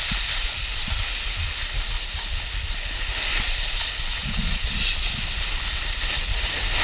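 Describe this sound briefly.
Steady rushing hiss of wind on the microphone together with the scrape of a board sliding over snow during a run down the slope, with a low rumble throughout.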